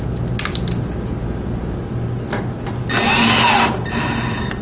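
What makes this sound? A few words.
drill driver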